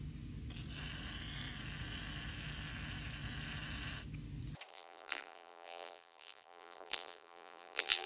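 Aerosol can of penetrating oil spraying onto a car's lower ball joint, a steady hiss lasting about three seconds. After it stops come scattered light clicks, then a quick run of sharp metallic clicks near the end.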